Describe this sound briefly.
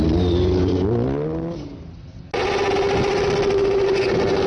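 Motorcycle engine revving.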